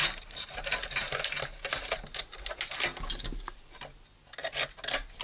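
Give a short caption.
Irregular small clicks and taps of hands working the metal spring-wound mechanism inside a 1971 Nintendo Ultra Scope toy periscope.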